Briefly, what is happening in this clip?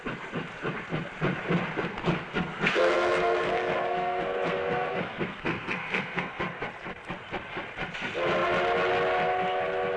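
Steam train getting under way.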